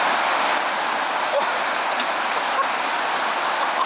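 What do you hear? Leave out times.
Shallow river current running steadily.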